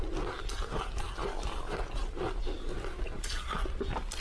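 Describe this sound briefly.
A person biting and chewing soft white ice coated in matcha green-tea powder: many crisp crunches in quick, irregular succession throughout.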